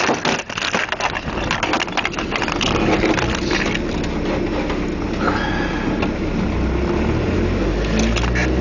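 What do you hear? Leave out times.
Diesel van engine running under way, heard from inside the cab.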